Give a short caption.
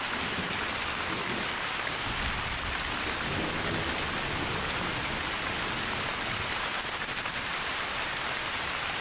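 Steady heavy rain with thunder rumbling several times.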